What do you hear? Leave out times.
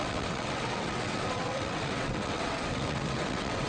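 Steady street noise of car traffic and a vintage tram moving slowly.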